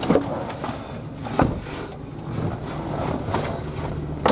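Car engine running with a steady low hum, with a few sharp knocks.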